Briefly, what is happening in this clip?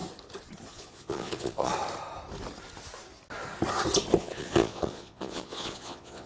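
A large cardboard box being opened by hand: irregular rustling and scraping of cardboard flaps and packing.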